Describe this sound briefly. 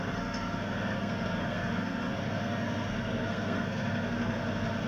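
Ig-Max 1607 500W PC power supply running: a steady fan whir with a constant hum.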